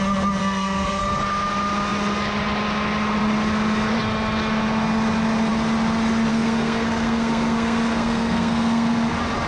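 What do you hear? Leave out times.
Yamaha KT100 single-cylinder two-stroke kart engine running at racing revs.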